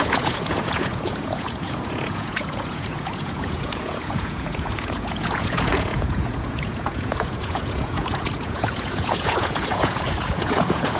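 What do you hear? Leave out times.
River water splashing and lapping around a bamboo raft as a pole is worked in the water, with a few sharp knocks now and then.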